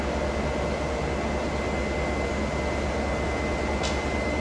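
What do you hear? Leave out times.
TRA E200-class electric locomotives running at the platform.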